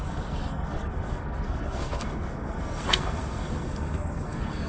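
Steady low outdoor rumble, with a few faint short clicks, the clearest a little over three seconds in.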